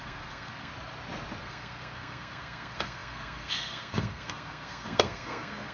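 Sheet-metal cover panel being fitted into the vending machine's cabinet: a few short metal knocks and a scrape from about halfway through, over a steady low hum.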